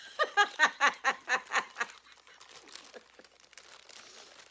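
A quick run of laughter, about eight short falling 'ha' sounds in two seconds, followed by quieter crinkling of plastic candy packaging.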